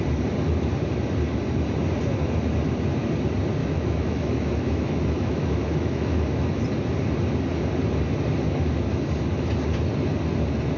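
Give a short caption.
Steady cabin roar inside a Bombardier CRJ900 airliner in descent: airflow over the fuselage and its two rear-mounted turbofan engines, a deep, even rumble with a faint steady whine on top.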